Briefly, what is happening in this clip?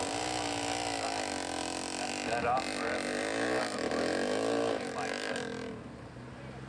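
Small open-wheel dirt-track race-car and ATV engines idling and revving, their pitch wandering slowly up and down over a steady low hum.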